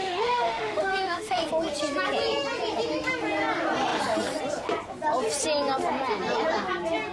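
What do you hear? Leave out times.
Children talking around a table, their speech indistinct.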